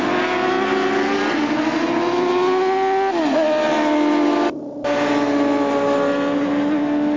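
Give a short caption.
Several sportbike engines running hard on a road-racing circuit, their pitch climbing under acceleration and dropping sharply at each gear change, with bikes overlapping as they pass.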